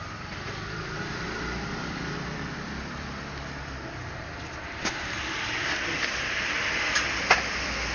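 Steady low rumble with a few sharp knocks, about five and seven and a half seconds in, the last the loudest: the steel frame of a corn sheller knocking as it is shifted about in a car's cargo area.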